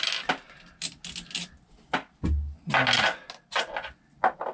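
Small metal hardware being handled: bolts and washers clinking and clicking against each other and the tools, with a rattling clatter at the start and a dull bump about halfway.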